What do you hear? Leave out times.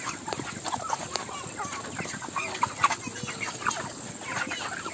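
A large flock of chickens clucking and chirping together in a continuous chatter.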